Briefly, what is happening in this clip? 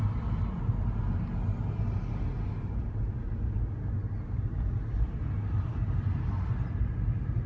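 Car driving along, heard from inside the cabin: a steady low engine and road rumble.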